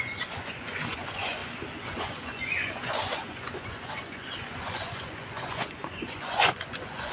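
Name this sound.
footsteps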